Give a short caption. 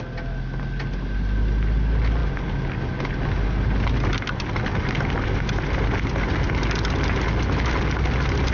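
Small open-cockpit sports racing car being towed with its broken engine silent: tyre and road noise with dense rattling and clicking, and wind buffeting the microphone.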